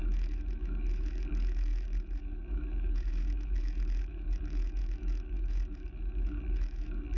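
Handcycle rolling along the road: a steady, loud low rumble of tyre and wind noise on a low-mounted camera, with irregular short hissy rattles over it.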